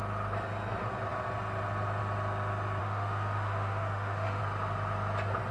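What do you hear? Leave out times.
Towable backhoe's engine running steadily while the hydraulic boom and bucket dig, its low drone rising and falling a little with the load.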